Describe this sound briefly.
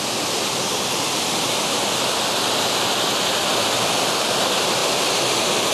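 Waterfall pouring over a rock ledge.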